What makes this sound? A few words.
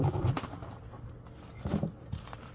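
packaging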